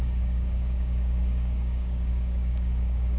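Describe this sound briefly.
Vehicle engine running at a steady idle, heard from inside the cab: a deep, even hum over a low rumble.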